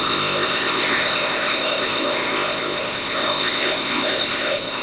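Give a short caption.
Titan bench grinder running with its wire brush wheel scrubbing rust off a steel suspension arm held against it: a steady hiss with a constant motor whine.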